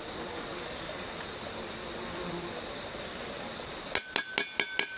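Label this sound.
insects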